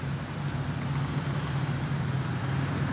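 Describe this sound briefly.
An engine passing.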